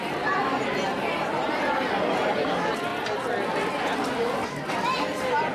Sherwood Elementary - Auditorium #1
Graduation night at an elementary school. Bedlam.